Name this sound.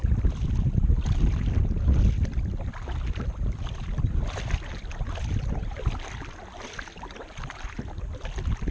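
kayak paddle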